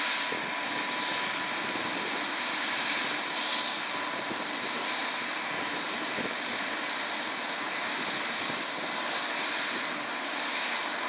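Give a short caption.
Airbus AS350 Écureuil helicopter running on the ground with its main rotor turning: the steady whine and hiss of its turboshaft engine, with a steady high tone throughout.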